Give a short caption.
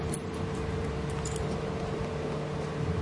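Small clicks and rattles of 3D-printed plastic parts and metal screws being handled and fitted together.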